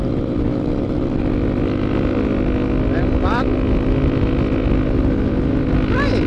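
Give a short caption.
Honda XRE 300's single-cylinder engine running steadily at highway cruising speed, heard from the handlebars with wind rushing over the microphone.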